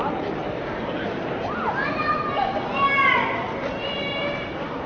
Arthur St, Belfast, UK - Arthur Square
Recording of kids yelling/playing/running around the sculpture, different groups chattering, birds flying around, a group of youths whistling and chanting, dog walking by.